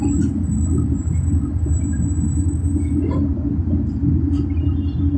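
City bus engine running with a steady low rumble, heard from inside the passenger cabin, with a few faint rattles and clicks.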